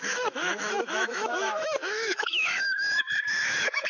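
A person's voice making a rapid string of short, high cries that each rise and fall in pitch. About halfway through comes one long, high, steady squeal, then more short cries.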